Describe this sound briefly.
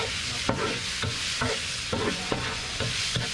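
Short noodles, bean sprouts and greens sizzling in a hot black metal pan.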